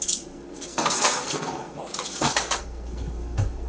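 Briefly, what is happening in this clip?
A metal spatula and fork scraping and clinking against a metal baking pan while lifting out pieces of baked fish, in several short scrapes and clicks.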